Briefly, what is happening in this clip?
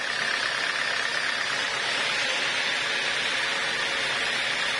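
Band sawmill running steadily, its blade cutting through a block of teak.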